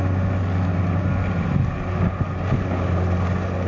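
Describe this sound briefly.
Diesel engine of a wheeled forestry mulcher running steadily under load while its drum head grinds brush and saplings into mulch.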